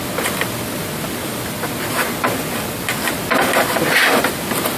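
Scattered light taps, clicks and rustles of fingers working over a gasket on a sheet of cardboard as thin gasket sealer is spread on it by hand; a short scrape about four seconds in is the loudest.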